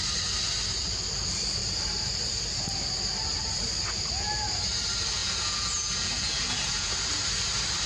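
Steady insect chorus in two high bands, with a few short calls near the middle and a single sharp click about two and a half seconds in.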